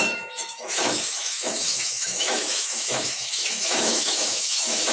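Eggplant slices frying in hot oil in a pan: a loud, steady sizzle that swells up about half a second in, after a sharp metallic clink of a utensil against the pan.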